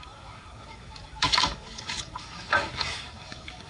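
Rigid plastic card holders being handled and swapped in a wooden box: a quick pair of light clacks about one and a half seconds in, then a single sharper click near three seconds, with low room tone between.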